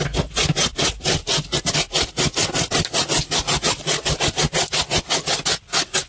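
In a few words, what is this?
knife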